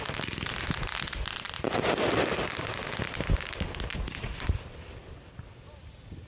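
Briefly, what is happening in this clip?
Aerial fireworks going off.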